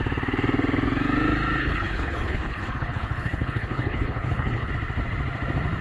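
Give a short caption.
Honda CRF250 Rally's single-cylinder four-stroke engine riding under way. Its pitch climbs and drops several times as the bike accelerates, changes gear and slows.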